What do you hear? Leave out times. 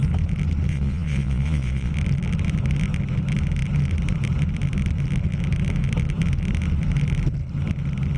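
Steady low rumble of wind buffeting and road vibration on a camera mounted on a racing bicycle ridden at speed.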